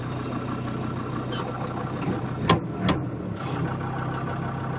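Off-road vehicle's engine idling steadily, heard from inside the cab, with two sharp clicks a little over halfway through.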